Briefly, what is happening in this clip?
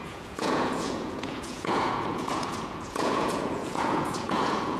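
Tennis ball struck by rackets in a rally on an indoor court.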